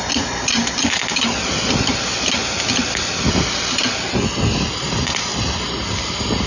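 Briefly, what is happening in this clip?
Handheld gas torch burning with a steady hiss as it heats a warped oil pump cover clamped flat to be straightened.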